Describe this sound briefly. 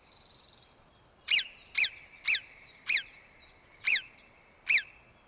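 Outdoor ambience.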